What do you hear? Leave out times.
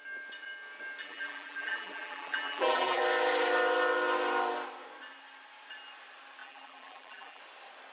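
Railway crossing bell ringing at a level crossing.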